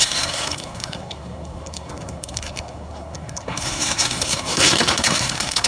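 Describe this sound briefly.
Dry palm fronds and twigs crackling and rustling as they are handled and pushed aside around a dove's nest, in bursts of sharp clicks.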